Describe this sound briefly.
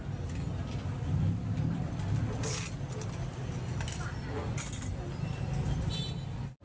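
Busy street background: a steady low rumble of traffic with indistinct voices and occasional clatter.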